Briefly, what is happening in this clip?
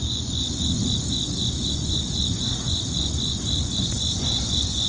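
Crickets chirping in a steady chorus, a fast pulsing high trill.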